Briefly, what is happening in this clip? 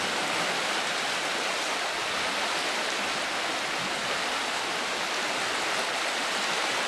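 River water rushing steadily through riffles and rapids.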